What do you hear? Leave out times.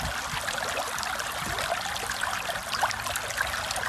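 Aquarium water trickling and bubbling steadily, with fine crackles throughout.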